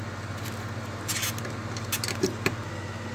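Electrode lead plugs clicking into the output sockets of a TENS unit, a few short clicks about a second in and again between one and a half and two and a half seconds in, over a steady low hum.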